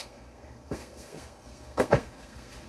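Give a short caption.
Bed sheet being shaken out and flapped over a mattress.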